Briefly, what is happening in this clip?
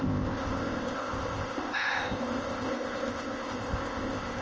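Many honeybees buzzing around an open hive, a steady, dense hum.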